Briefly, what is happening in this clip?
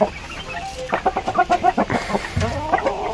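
Chickens clucking: a run of short, repeated clucks.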